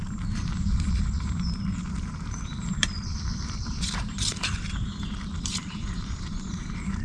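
Backpacking stove burning under a pan of cooking food: a steady low rush with scattered crackles and pops.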